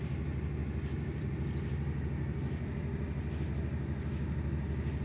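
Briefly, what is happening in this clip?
A steady low mechanical drone, like an engine or motor running at constant speed, with a thin high steady whine above it.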